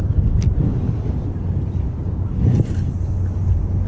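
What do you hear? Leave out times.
Steady low drone of a harbour ferry's engine running close by, with wind buffeting the microphone and a couple of light clicks.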